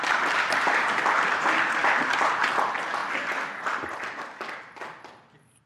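Audience applauding, fading away about five seconds in.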